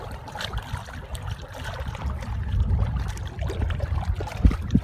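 Hands scooping and pressing wet mud and sand in shallow river water, with small splashes and squelches over a steady low rumble. A few heavier thumps come near the end.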